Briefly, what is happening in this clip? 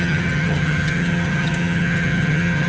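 Snowmobile engine running under way, heard from the seat behind the driver.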